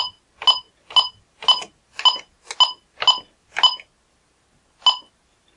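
Bosch B-Series intrusion-panel keypad beeping once for each key press. There are eight short beeps of the same pitch, about half a second apart, as digits are keyed in, then one more beep about a second later.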